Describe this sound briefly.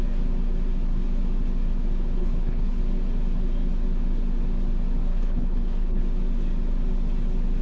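MAN Lion's City city bus's diesel engine idling steadily with a low hum, heard from the driver's cab.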